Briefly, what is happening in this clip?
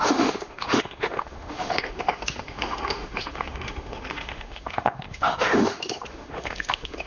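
A person eating sauce-coated food close to the microphone: wet slurping, sucking and chewing with lip smacks.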